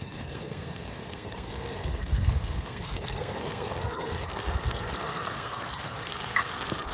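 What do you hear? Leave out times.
Sliced green banana and chili stir-frying in a frying pan.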